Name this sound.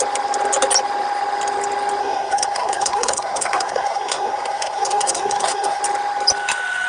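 cooler pads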